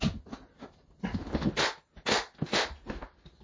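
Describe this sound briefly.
Pneumatic 2-inch finish nailer firing nails through baseboard into the wall studs.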